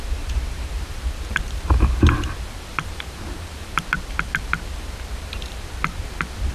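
Underwater sound through a GoPro's waterproof housing: a steady muffled low rumble, a louder knock with a short scrape about one and a half seconds in, then a scattered run of sharp clicks, several a second.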